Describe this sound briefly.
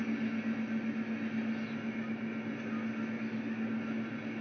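Coal train's cars rolling past.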